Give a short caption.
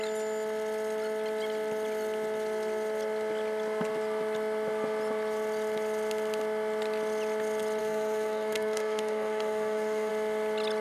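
A steady hum made of several even tones.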